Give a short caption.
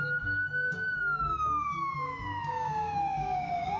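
Ambulance siren wailing.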